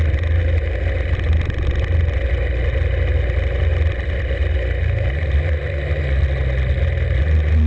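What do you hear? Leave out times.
Norton 750 Commando's air-cooled parallel-twin engine running hard under load, its pitch rising and falling several times as the bike is shifted and eased for bends, over a loud, steady rush of noise.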